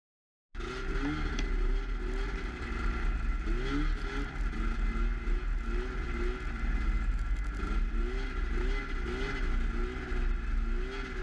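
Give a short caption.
Snowmobile engine revving up and down under load while riding through deep snow.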